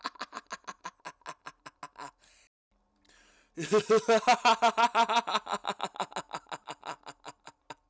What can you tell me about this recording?
Sound effects > Objects / House appliances
VOXLaff-Blue Snowball Microphone, CU Laughter Nicholas Judy TDC
Blue-brand, Blue-Snowball, laugh, laughter, male